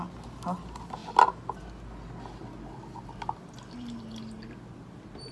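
Saline solution poured from a plastic bottle into a plastic measuring cup, with a few sharp plastic clicks and knocks as the bottle and cup are handled; the loudest comes about one and a half seconds in.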